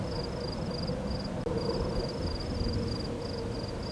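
Crickets chirping in a steady rhythm, several chirps a second, over a low rumbling background noise, with a brief dropout about one and a half seconds in.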